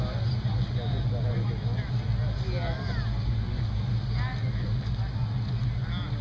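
Steady low rumble of an idling car engine, with faint voices talking over it.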